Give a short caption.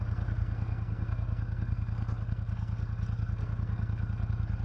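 Polaris Sportsman 850 XP ATV's twin-cylinder engine idling steadily.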